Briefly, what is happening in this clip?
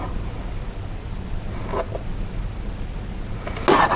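Light handling noises at a hobby workbench: soft rustles and small taps as fingers work a small part and handle a plastic model car body.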